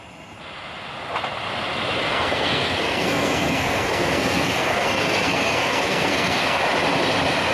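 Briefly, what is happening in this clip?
Regional push-pull train of MD coaches with an E464 electric locomotive pushing at the rear, passing through the station at speed without stopping.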